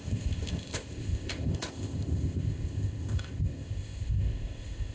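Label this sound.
hay cart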